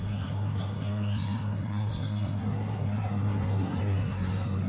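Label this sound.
birds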